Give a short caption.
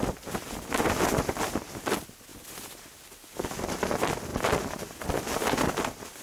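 A cloth flag flapping and snapping in gusty wind.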